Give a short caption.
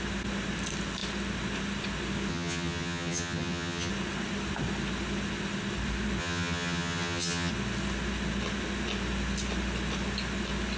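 Close-up chewing of pad thai noodles: soft, wet mouth sounds with a few sharp clicks scattered through, over a steady low hum.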